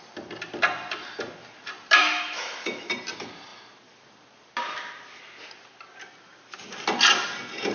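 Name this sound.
power tool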